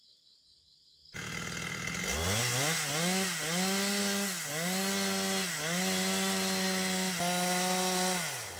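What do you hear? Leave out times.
Chainsaw engine revving hard in repeated bursts, its pitch dipping briefly between them. Later it runs rougher and noisier, as if the chain is cutting into wood.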